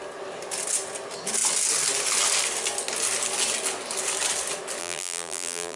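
Aluminium foil and banana leaves crinkling and rustling as hands fold and handle them, a dense crackle starting about a second in and loudest near the end. A faint steady hum runs underneath.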